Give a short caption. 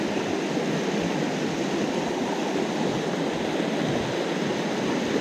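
A small mountain trout stream rushing over rocks through white-water riffles, running high after heavy rain: a steady, even rush of water.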